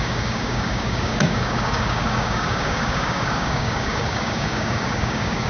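Steady hiss with a low hum from a Honda Civic sedan whose engine bay is pouring smoke or steam. One sharp bang about one and a half seconds in is the loudest sound, around the moment the driver's door is opened.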